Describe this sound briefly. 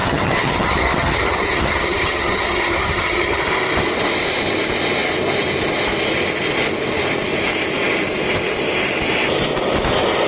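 Multiplaz plasma torch running on a water-ethanol mix: a steady hiss from the plasma jet as it melts and smooths a weld bead on a steel exhaust pipe.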